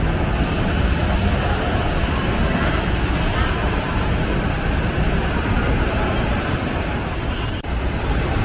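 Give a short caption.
An LRT Line 1 light-rail train pulling out of an elevated station.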